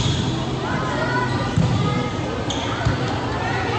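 Volleyball struck by hand: a sharp slap as it is served just after the start, then a louder hit about two seconds in and a couple of lighter hits as the rally is played. High voices call out between the hits.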